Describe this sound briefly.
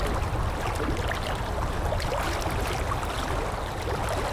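Lake water lapping gently.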